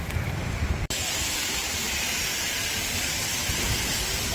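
City street ambience of road traffic: a steady rumble and hiss of passing vehicles. The sound breaks off for an instant about a second in and comes back with more hiss.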